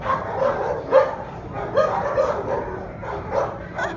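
Small dog barking in a run of short, sharp barks, about two a second, the loudest about a second in.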